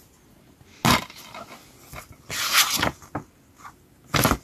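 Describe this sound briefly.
Hands handling a plastic DVD case in a cardboard slipcover: sliding, rustling and scraping, broken by several sharp clicks as the case snaps open and the disc is pressed off its centre hub.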